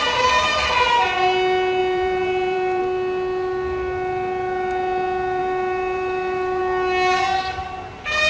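Bugle call sounding for the lowering of the flags: a few short notes, then one long held note for about six seconds, a brief break near the end, and the notes start again.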